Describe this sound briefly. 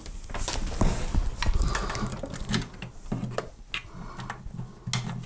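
Handling of a headset's USB cable and plug on a desk: scattered clicks, knocks and rustling as the cable is plugged in.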